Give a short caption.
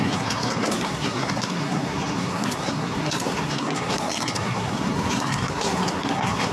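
Great Dane lapping water from the neck of a plastic bottle held to its mouth, making irregular clicks and smacks of tongue and lips.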